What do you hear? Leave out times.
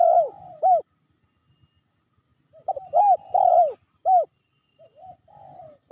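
Spotted dove cooing.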